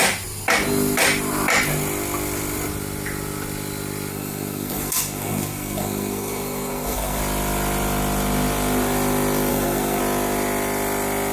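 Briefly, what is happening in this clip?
Saeco Incanto bean-to-cup espresso machines at work.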